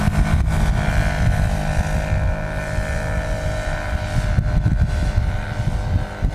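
Quarter-scale Tiger Moth model biplane's OS 200 four-stroke engine running at high power as the plane climbs out after takeoff, its note wavering slightly in pitch and fading near the end. Wind rumbles on the microphone underneath.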